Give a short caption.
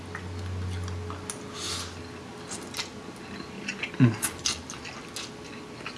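Close mouth sounds of a person chewing a mouthful of lo mein noodles.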